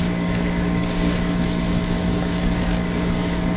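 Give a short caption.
Felt-tip marker drawn across the steel face of a double-bit axe head, a faint dry scratching in several short strokes, over a steady low hum.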